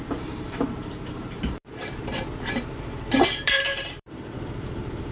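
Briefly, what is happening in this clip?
Glass jars being filled and handled.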